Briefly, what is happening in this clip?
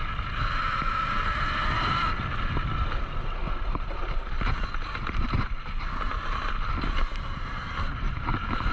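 Talaria Sting electric dirt bike riding a dirt trail: a steady motor whine that rises and falls a little in pitch with the throttle, over the noise of tyres on dirt and gravel, scattered rattles and knocks from bumps, and wind on the microphone.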